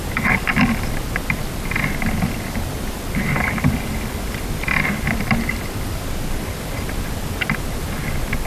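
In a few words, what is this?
kayak paddle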